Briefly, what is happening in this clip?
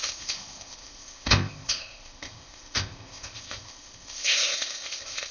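A wire whisk knocking and scraping against the inside of a stainless steel pot as melting butter is stirred, in irregular strokes, with the butter sizzling.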